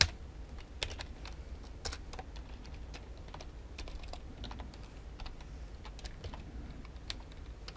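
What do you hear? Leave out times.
Computer keyboard typing.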